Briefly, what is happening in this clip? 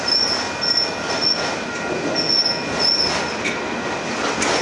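Freight train's autorack cars rolling past, steel wheels squealing with steady high tones.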